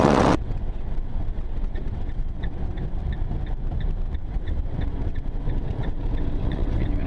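Passenger van driving, heard from inside the cab: a steady low engine and road rumble with faint light ticking about three times a second. A louder rush of cabin noise breaks off suddenly less than half a second in.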